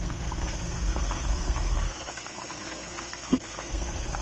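Salmon pieces sizzling and crackling in hot oil in a frying pan, with a single light knock about three and a half seconds in.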